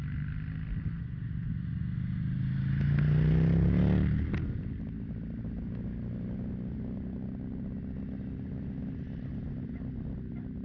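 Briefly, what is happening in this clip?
Motorcycle engine heard from on the bike.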